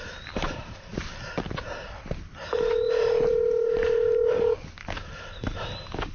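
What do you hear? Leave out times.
Telephone ringback tone from a smartphone on speaker.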